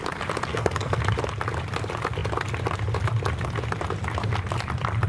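Crowd applauding: many hands clapping in a dense, irregular patter.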